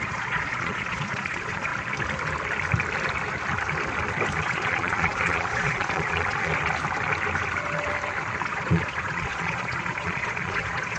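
Pot of ginataang balatong, vegetables in coconut milk, bubbling steadily at a simmer with small popping bubbles as the sauce reduces. It cuts off suddenly near the end.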